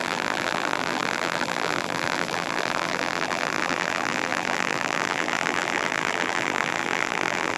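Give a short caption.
Mountain stream rushing over rocks and small waterfalls into clear pools.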